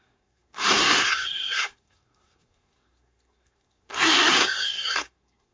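3D-printed Roots blower spun by a 6,000 kV brushless motor, run up twice in short bursts of about a second each: a loud high-pitched whine with a wavering pitch, building boost pressure.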